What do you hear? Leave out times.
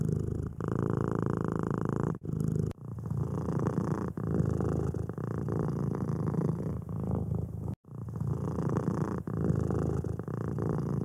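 Domestic cat purring steadily.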